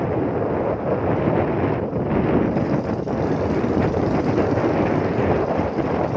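Steady rush of wind buffeting the microphone over the running engine and road noise of a moving motorcycle.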